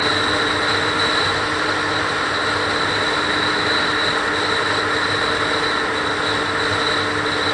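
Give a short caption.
Steady road and engine noise of a car driving at freeway speed.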